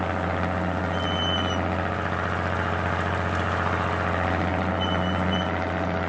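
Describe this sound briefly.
A fishing boat's engine running steadily, a constant low drone with no change in speed.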